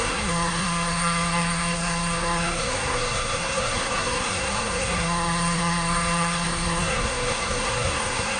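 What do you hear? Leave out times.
Cooling fans on a Creality CR-6 3D printer's hotend whirring steadily, with several steady tones over a hiss.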